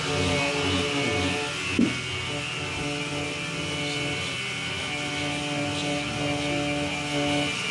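A faint steady hum of sustained tones, with a single sharp click about two seconds in.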